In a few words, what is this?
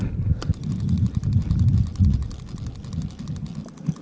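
fishing reel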